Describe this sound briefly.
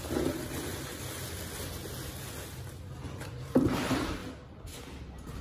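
Plastic bags rustling and crinkling as poultry feed is handled.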